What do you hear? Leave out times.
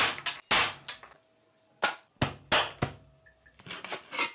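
Cleaver chopping through a spiny lobster's shell on a cutting board, in clusters of sharp, rapid chops.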